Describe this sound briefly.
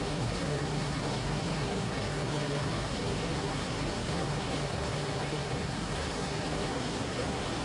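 Komori Lithrone four-colour sheetfed offset printing press running: a loud, steady mechanical drone.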